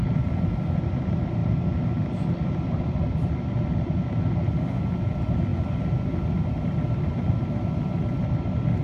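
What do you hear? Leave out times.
Steady roar of jet engines and airflow heard inside the cabin of a Boeing 777-200 on descent, from a window seat over the wing, with a faint steady high whine running through it.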